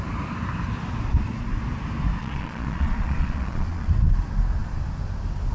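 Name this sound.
wind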